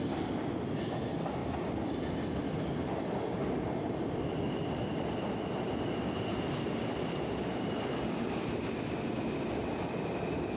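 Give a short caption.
R160A New York City subway train running along the station platform, with a steady rumble of wheels on rail.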